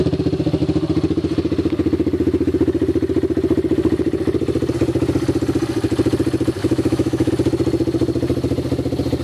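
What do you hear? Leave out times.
Yamaha Timberwolf 250 ATV's air-cooled four-stroke single-cylinder engine idling steadily.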